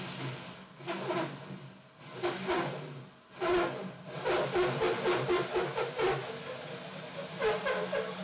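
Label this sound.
hole saw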